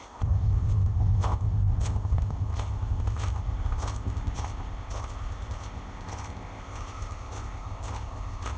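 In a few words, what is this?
car engine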